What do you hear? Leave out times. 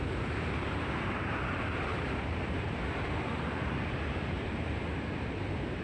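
Heavy storm surf raised by a typhoon, breaking and washing up a stony shore.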